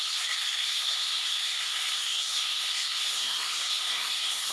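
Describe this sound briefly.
CNC plasma cutter's torch cutting steel plate.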